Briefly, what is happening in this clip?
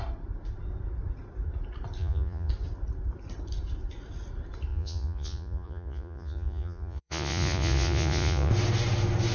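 Close-up eating sounds, chewing and small mouth clicks, as food is eaten with the fingers, over a low rumble.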